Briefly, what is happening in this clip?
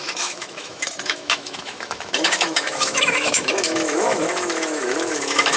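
Hydraulic bottle jack pumped by hand, with quick, rhythmic metallic clicking, as it presses a block down on a tyre's sidewall to break the bead off the rim.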